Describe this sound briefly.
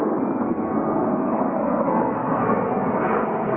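Twin-engine Airbus A320-family jet airliner climbing out after takeoff at takeoff thrust.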